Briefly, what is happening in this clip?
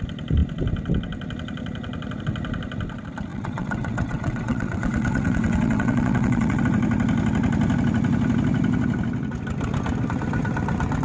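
Single-cylinder diesel engine of a two-wheel walking tractor running steadily as it pulls a trailer across a harvested paddy.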